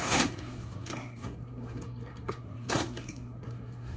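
Handling noise of a sheet-metal sign housing being lifted and tilted on a workbench: a short rustle at the start, then a few light knocks and clicks. A steady low hum runs underneath.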